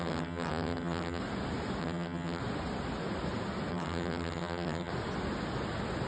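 Muddy river in sudden flood, torrent rushing over boulders in a steady, loud, unbroken rush of water.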